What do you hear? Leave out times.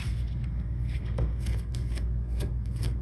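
Scattered small clicks and scrapes of a precision screwdriver working the bottom-case screws of a laptop and of hands handling the case, a few louder knocks among them, over a steady low hum.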